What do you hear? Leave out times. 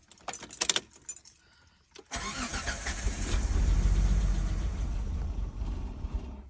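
Keys jangling and ignition clicks.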